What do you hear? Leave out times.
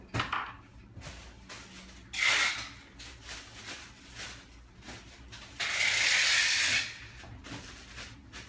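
Handling noise from stereo binocular microscopes being picked up, set down and adjusted on a table. There are scattered knocks and clicks of the heads and stands, and a number of short bursts of rubbing noise.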